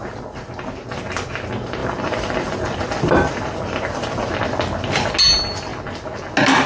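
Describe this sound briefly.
Pork simmering in its juices in a stainless steel skillet, a steady bubbling, broken by about five sharp clanks of utensils against the pan and plate, one of them ringing briefly.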